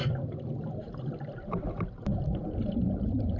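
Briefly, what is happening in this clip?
Underwater bubbling and gurgling over a steady low rumble, from air bubbles streaming out of a beer bottle as a diver drinks from it underwater.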